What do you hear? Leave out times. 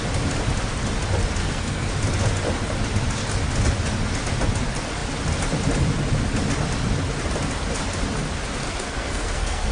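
Steady rain falling.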